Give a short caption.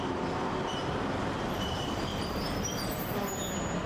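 Hiroshima Electric Railway streetcars rolling slowly over curved street track: a steady rumble of wheels and running gear, with high wheel squeals from the curves.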